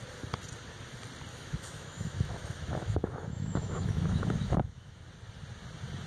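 Low rumbling noise on the phone's microphone with a few light clicks as the phone is handled and moved in close; the rumble builds and then cuts off suddenly about four and a half seconds in.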